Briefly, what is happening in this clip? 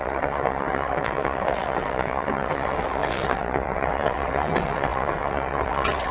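A passenger train running, heard from inside the car as a steady rumble with faint rail clicks.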